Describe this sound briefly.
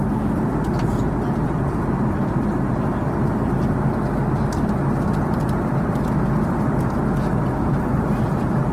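Steady roar of an Airbus A330-300 airliner cabin in cruise flight: engine and airflow noise, heaviest in the low range.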